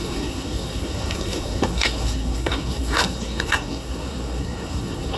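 A Labrador puppy's paws and claws clicking and tapping on loose ceramic tile pieces as it walks about sniffing: about six short, sharp clicks, the sharpest clustered around the middle, over a low steady rumble.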